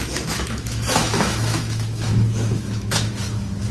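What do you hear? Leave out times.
Packaging being handled and opened: rustling and crinkling with scattered clicks and knocks.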